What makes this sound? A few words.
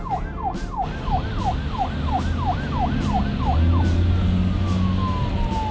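police siren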